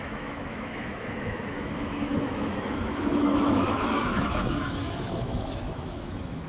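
A vehicle passing by, its noise and low hum swelling to a peak about three and a half seconds in and then fading away.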